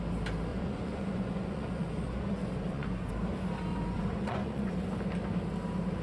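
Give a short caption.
JCB backhoe loader's diesel engine running steadily under digging work, with scattered sharp knocks and clanks from the bucket working rock and soil.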